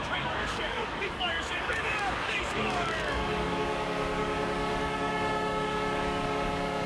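Arena crowd noise and shouting, then an arena goal horn blowing one long steady blast from about two and a half seconds in, signalling a home-team goal; it cuts off abruptly at the edit.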